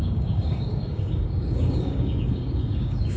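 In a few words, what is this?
bird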